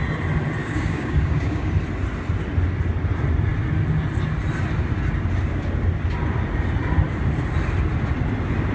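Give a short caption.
Double-stack intermodal freight train rolling past, its steel wheels running steadily over the rails.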